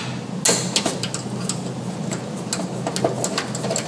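Screwdriver turning a screw into a sound card's metal bracket on a PC case, giving a sharp click about half a second in and then a run of small irregular metallic ticks.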